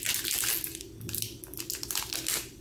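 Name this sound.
snack wrapper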